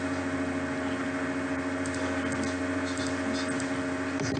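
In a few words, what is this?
computer keyboard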